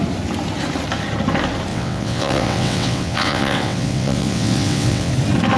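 A long metal stirrer churning a large aluminium pot of sizzling masala, stirring in soaked fried onions, with the stirrer knocking against the pot three times.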